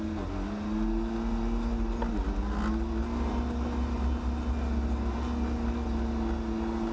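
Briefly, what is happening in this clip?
John Deere 6115M tractor's diesel engine running steadily while driving on the road, heard inside the cab as a steady hum over a deep rumble.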